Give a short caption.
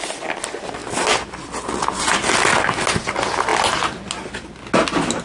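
Plastic blister pack of a 1/64 diecast car being torn open off its cardboard backing card: irregular crinkling and crackling with sharp snaps.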